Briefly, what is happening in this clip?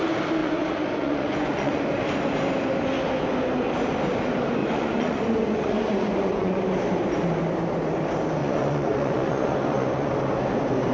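Moscow metro trains in the station.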